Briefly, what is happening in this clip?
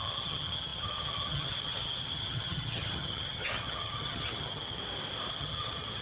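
Night insects chirring in a steady, high, unbroken drone.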